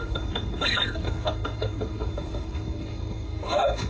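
A woman's short, breathy laughs, about a second in and again near the end, with faint clicks and rustles of boiled cabbage leaves being handled.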